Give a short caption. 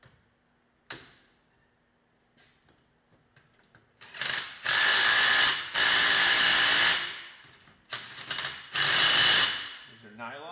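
Scattered metal clinks and knocks of tools and parts being handled.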